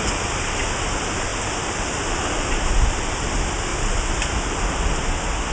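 Steady outdoor background noise: an even hiss over a low rumble, with no clear event, only a couple of faint ticks.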